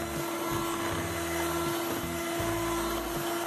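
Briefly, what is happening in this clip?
Kenwood electric hand mixer running steadily at one speed with a steady motor hum, its beaters whisking a runny cake batter of eggs, sugar, ghee and yogurt.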